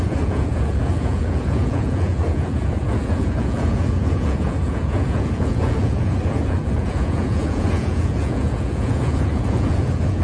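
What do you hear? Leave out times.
Freight train of covered hopper cars rolling across a steel truss bridge.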